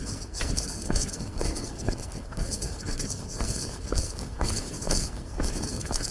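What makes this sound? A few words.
footsteps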